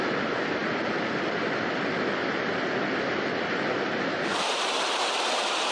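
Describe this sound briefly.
Small waterfall spilling over a low rock ledge into a stream pool: a steady rushing of water.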